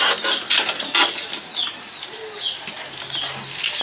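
Clear plastic bottles being handled and slotted into a wooden rack, giving a series of crinkles and clacks, most of them in the first two seconds and again near the end. A bird chirps repeatedly in the background, short high notes about twice a second.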